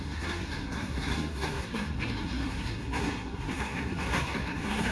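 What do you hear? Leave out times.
Loaded SAIL BOBSNM1 freight wagons rolling steadily past, their wheels clacking over rail joints above a continuous rumble.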